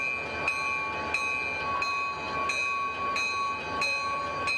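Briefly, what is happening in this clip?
Steady whine of heavy machinery in a diesel locomotive shop: several high tones held level over a dense rumble.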